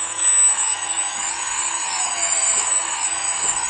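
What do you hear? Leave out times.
Radio-controlled Bobcat skid steer loader with real hydraulics at work: a steady high-pitched whine from its running hydraulic system, under electric drive motors whirring that rise and fall in pitch as the machine drives, turns and raises its bucket, with a few small clicks.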